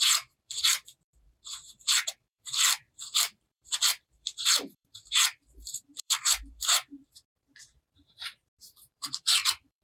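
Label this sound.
scissors on paper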